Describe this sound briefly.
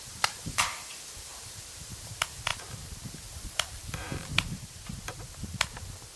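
Paintball markers firing: sharp pops heard singly and in quick strings of several shots, over a low rumble of wind or handling on the camera microphone.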